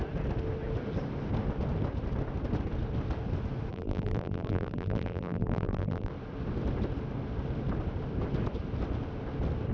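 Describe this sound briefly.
Jet boat's 6.2-litre V8 running steadily under way, a constant engine drone with a faint steady hum. Wind buffets the bow-mounted microphone and water rushes past the hull.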